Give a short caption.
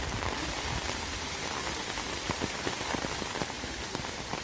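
Steady rain falling, a constant hiss.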